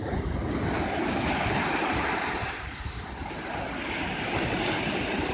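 Ocean surf breaking and washing up the sand. The wash swells about half a second in, eases briefly midway, and builds again as the next wave breaks.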